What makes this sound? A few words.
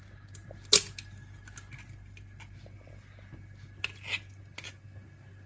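mixing bowl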